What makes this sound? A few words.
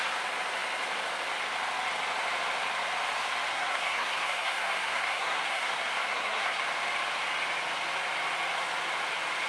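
motorcycle engine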